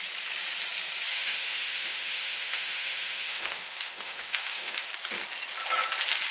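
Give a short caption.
Hamburg steak patties sizzling in oil in a frying pan.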